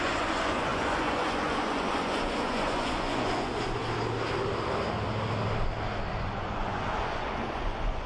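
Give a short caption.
Jet airliner engines beside the runway.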